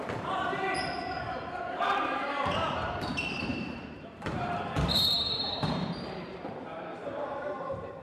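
Basketball game sounds in a gymnasium: a ball dribbled on the hardwood floor with sharp knocks, voices calling out over the play, and a few short high sneaker squeaks, all echoing in the large hall.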